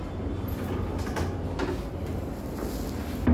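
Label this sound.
door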